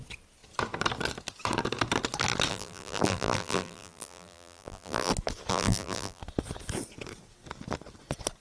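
Close handling noise: hands rubbing and knocking against the camera and crinkling packaging, a run of irregular clicks and rustles that comes in two busy stretches, about half a second in and again about five seconds in.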